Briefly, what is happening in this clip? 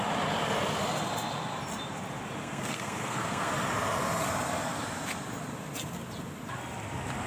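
Road traffic going by close at hand.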